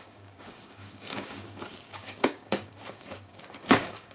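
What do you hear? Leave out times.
Cardboard packaging being opened by hand: faint rustling and sliding of card with scattered sharp taps and scrapes.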